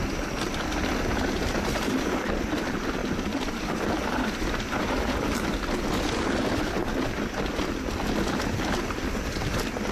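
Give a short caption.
Mountain bike riding down a dirt singletrack: tyres rolling over dirt and leaves, with frequent rattles and knocks from the bike over the rough ground, and wind on the microphone.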